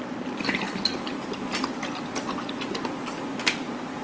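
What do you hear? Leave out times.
Weimaraner lapping milky water from a stainless-steel bowl.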